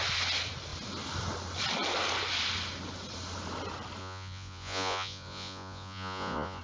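Small waves lapping onto a pebbly beach, each one washing in and drawing back with a fizzing rush over the stones. There are about four washes: the loudest right at the start and about one and a half seconds in, and smaller ones later.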